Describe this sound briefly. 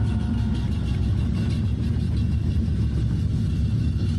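Chinese folk drum troupe playing large barrel drums in a fast, unbroken roll, with cymbals clashing over it.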